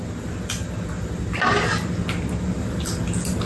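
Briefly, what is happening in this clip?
Wooden ladle scooping thick chicken curry from a pot and tipping it into a ceramic bowl: wet plops and light knocks of the ladle against pot and bowl.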